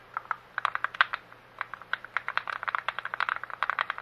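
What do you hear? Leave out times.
Rapid, continuous clicking and rattling of small plastic mechanical-keyboard parts, with a few short pauses.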